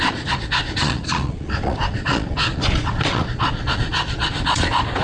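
Small Poodle/Bichon mix dog panting faintly, the panting that the groomer takes as a sign of her being a little nervous.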